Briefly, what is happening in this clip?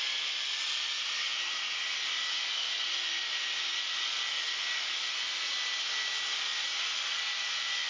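Electric sheep shears running with a steady high whine as the cutter combs through a ram's wool fleece.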